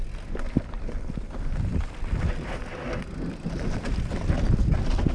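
Vitus Sentier hardtail mountain bike on Maxxis Ardent tubeless tyres riding a dirt forest trail: tyres rolling over dirt and leaf litter, with frequent rattles and knocks as the bike goes over bumps and roots.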